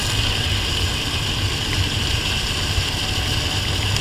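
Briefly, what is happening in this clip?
Steady low wind rumble buffeting the microphone over a constant hiss of running river water.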